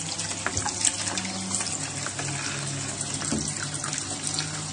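Kitchen tap running into a plastic basin of water, which is stirred with a plastic spatula, giving small splashes. There is a low steady hum underneath.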